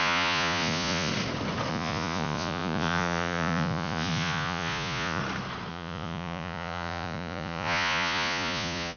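Off-road 4x4 vehicles driving through deep snow close by: engines working under load, with revs rising once about two and a half seconds in, and loud rushing surges of snow thrown up by the tyres. The sound cuts off abruptly just before the end.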